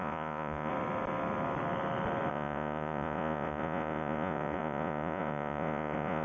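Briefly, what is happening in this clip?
Paramotor trike engine and propeller droning steadily in flight.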